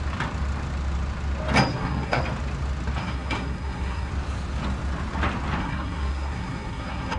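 Heavy diesel engine of a tracked hydraulic excavator running steadily, with several sharp knocks and clatters of the bucket and rock, the loudest a little over one and a half seconds in.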